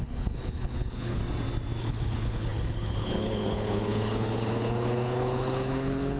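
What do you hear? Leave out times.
Triumph Daytona 675's three-cylinder engine at full throttle on track.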